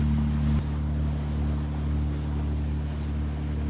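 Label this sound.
boat engine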